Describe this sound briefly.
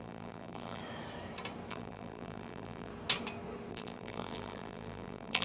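A metal spoon clinks and scrapes against a roasting pan as pot roast, potatoes and carrots in broth are stirred and spooned around. There are about a dozen sharp, irregular clinks over a faint steady hum.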